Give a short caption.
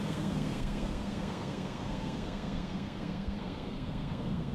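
Stand-up jet ski engines running hard at race speed, the engine pitch wavering up and down as the skis turn around the buoys, over a steady rush of spray and wind noise.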